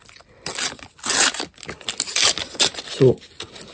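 A Panini sticker packet being torn open by hand: several short rips and crinkles of the wrapper, about a second apart.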